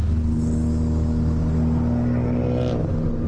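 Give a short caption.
Honda Civic Type R FK8's turbocharged 2.0-litre four-cylinder heard from inside the cabin under hard driving. It revs up and drops sharply in pitch at each upshift, several times over.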